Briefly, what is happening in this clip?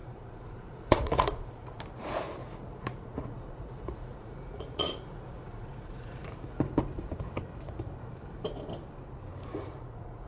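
A clear plastic storage box being handled on a worktop: scattered hard plastic knocks and clicks, about six, from the box and its lid.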